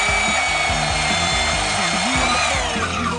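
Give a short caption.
Portable band saw cutting through steel tubing: a steady high whine with a rough rasp.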